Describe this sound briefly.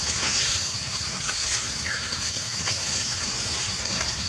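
Outdoor roadside ambience.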